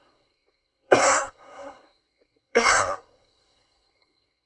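Two coughs about a second and a half apart, each sharp at the start and fading away over about a second.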